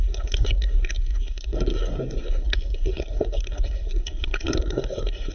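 Water bubbling and gurgling over a steady low rumble, with scattered small pops.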